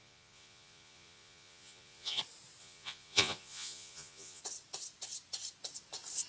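Two light knocks, the louder about three and a half seconds in, then a flat paintbrush loaded with clear glue brushing in quick short strokes, about four a second, across a cardboard file-folder strip.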